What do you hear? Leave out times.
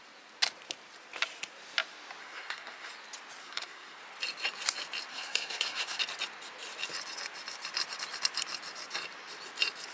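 Small wooden stick scraping a rub-on decor transfer onto a painted terracotta pot, a quick rasping scratch as the design is rubbed down. A few scattered taps and scratches come first.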